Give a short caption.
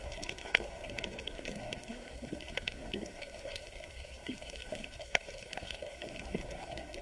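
Muffled underwater sound of water sloshing and bubbling around a submerged camera, over a steady low rumble, with scattered sharp clicks and crackles throughout.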